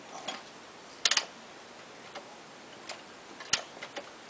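Kick-starter of a 2001 Yamaha WR426 four-stroke dirt bike being worked: a handful of short, sharp clicks and clacks, with the engine not yet firing.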